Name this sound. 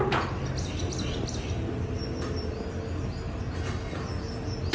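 pot lid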